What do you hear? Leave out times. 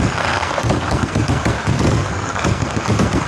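Kerala vedikkettu fireworks: a rapid, unbroken barrage of firecracker and shell blasts, so many cracks so close together that they merge into one dense rattle.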